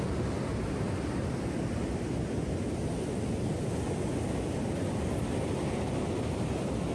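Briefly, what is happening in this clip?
Ocean surf breaking on the beach, mixed with wind blowing across the microphone: an even, steady rush of noise with no breaks.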